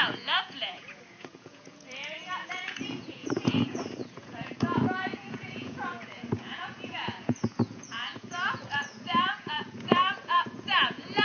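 Hoofbeats of a pony being ridden on the arena surface, mixed with voices talking.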